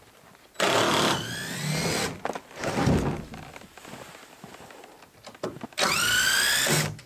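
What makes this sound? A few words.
handsaw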